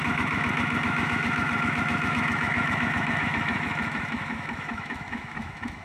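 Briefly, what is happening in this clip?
Kubota two-wheel walking tractor's single-cylinder diesel engine idling with an even, rapid thud while the machine is stuck.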